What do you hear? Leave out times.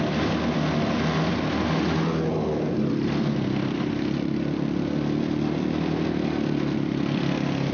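Small engine of a kids' mini Jeep running steadily under throttle while it is driven, its pitch holding nearly level throughout.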